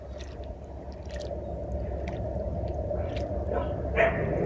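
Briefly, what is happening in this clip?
Muscovy duck dabbling its bill in shallow river water: scattered small wet clicks and slurps.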